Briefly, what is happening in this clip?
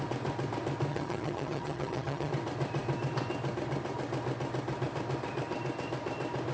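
CNY E960 computerized embroidery machine stitching a design.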